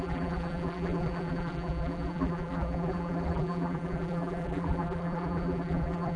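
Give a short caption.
R188 subway train on an elevated track: a steady low rumble, with a faint, thin high-pitched tone held above it.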